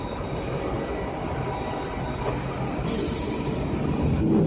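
Automatic potato weighing and bag-packing line running with a steady mechanical clatter, with a short hiss about three seconds in. Near the end the bag-closing sewing machine starts stitching a filled bag, the loudest part, with a pitched motor whine.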